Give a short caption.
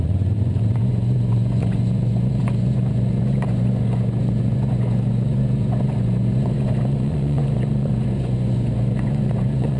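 ATV engine running steadily at moderate throttle while riding a dirt trail.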